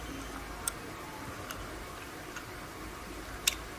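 Four faint, sharp clicks under a second apart over quiet room hiss, the last one near the end the loudest and doubled.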